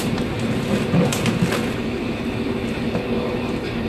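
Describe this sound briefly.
Plastic bubble wrap crinkling and crackling as it is handled and taped down, in faint, irregular clicks and crackles.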